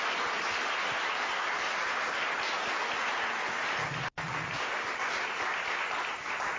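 Audience applauding, a steady patter of many hands clapping, with a momentary dropout a little past halfway; it fades out near the end.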